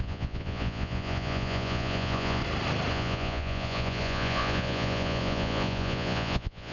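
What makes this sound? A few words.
go-kart engine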